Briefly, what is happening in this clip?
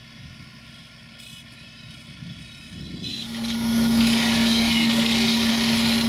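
Tractor and silage wagon running at a distance as the wagon unloads grass, with faint clicks.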